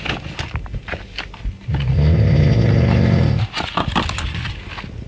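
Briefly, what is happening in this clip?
A ferret snoring.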